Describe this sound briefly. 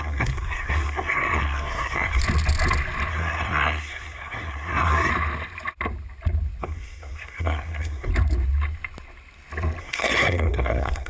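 Water rushing and splashing around a stand-up paddleboard, picked up by a GoPro camera on the board's nose, with a heavy low rumble that comes and goes.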